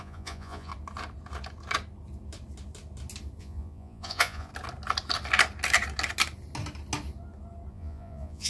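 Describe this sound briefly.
Irregular light clicks and clatter of toy trains and track pieces being handled, in scattered clusters over a steady low hum.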